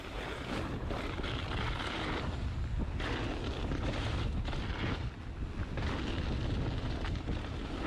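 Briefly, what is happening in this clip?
Wind buffeting a chest-mounted GoPro microphone as a mountain bike descends a frozen, rough dirt trail at speed, with steady rumble and frequent knocks from the tyres and bike over the bumpy ground.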